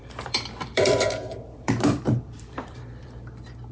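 Close handling noise: a handful of irregular clicks, knocks and short rubs in the first three seconds as a hand works right at the microphone, then only a faint low hum.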